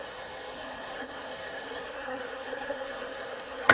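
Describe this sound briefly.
Steady electrical hum from a ham radio test bench, the transceiver and its power supply running.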